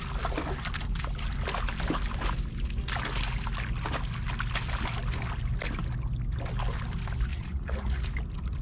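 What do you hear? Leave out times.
Water sloshing and splashing against shoreline rocks, in many short irregular splashes, over a steady rumble of wind on the microphone.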